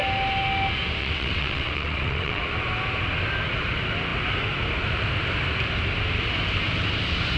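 Freight train of fuel tank wagons rolling past with a steady rumble, mixed with motorcycle engines at the level crossing. A two-note alternating tone sounds and stops about a second in.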